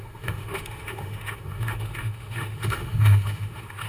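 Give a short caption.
Water rushing and splashing past the hull of a Moth sailing dinghy under way, with wind on the microphone and occasional sharp knocks from the boat.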